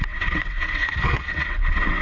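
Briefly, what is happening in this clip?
Snow shovel pushed along a snow-covered wooden deck, its blade scraping over the boards and shoving snow, heard through a camera mounted on the shovel. A steady high whine runs underneath.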